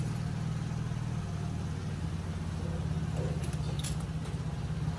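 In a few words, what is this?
vehicle engine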